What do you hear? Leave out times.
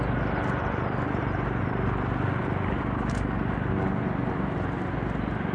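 Boeing 777-200ER's two Rolls-Royce Trent turbofan engines running at taxi power as the airliner taxis past, a steady engine noise with a low hum.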